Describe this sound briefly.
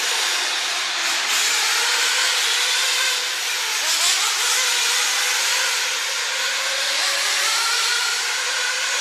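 Several radio-controlled off-road racing cars running together on a track, their motors' pitches overlapping and rising and falling as they accelerate and brake.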